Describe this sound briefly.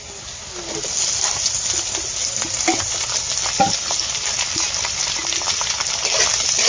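Small dried fish sizzling in hot oil in a black iron wok, stirred with a flat spatula that scrapes and clicks against the pan.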